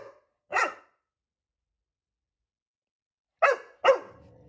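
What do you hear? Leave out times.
Black Labrador puppy barking at its own reflection in glass fireplace doors.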